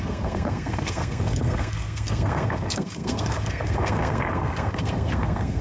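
Knocks and rattles on a boat deck as a walleye is landed in a landing net, over a steady low boat engine hum and wind on the microphone, with a sharp knock a little past halfway. A brief wavering voice cry comes just after the start.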